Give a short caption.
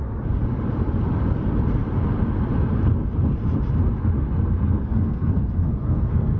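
Road noise inside a moving car's cabin: a steady low rumble of tyres and engine.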